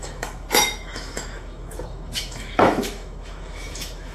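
A spoon and tableware clinking against ceramic bowls and plates: two sharper clinks, about a second in and just under three seconds in, with lighter taps between.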